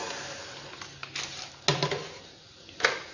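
Handheld electric mixer's whirring fading out as it winds down, then a few sharp clicks and two knocks as the beaters and stainless steel mixing bowl are handled.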